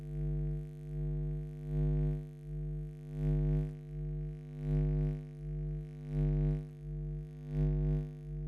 Sound effects > Other mechanisms, engines, machines
Sonido magnetico semaforo estacion de control Montevideo
The artist captures the electromagnetic sound of a trafic light control box in the old city of Montevideo. Recorded with a homemade electromagnetic microphone. plunger in a basement with reverb.